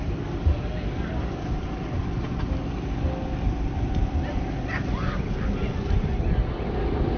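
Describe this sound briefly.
Background ambience of people talking and a vehicle engine running steadily, with some wind on the microphone.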